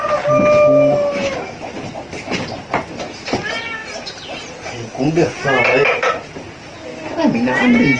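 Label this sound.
farm animals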